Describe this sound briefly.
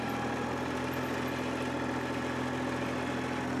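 John Deere 350 crawler dozer's engine running steadily as the dozer is driven, a constant drone with no break.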